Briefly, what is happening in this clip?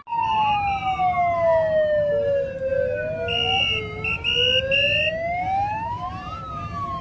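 Emergency-vehicle sirens in a slow wail, two overlapping, gliding down and back up in pitch.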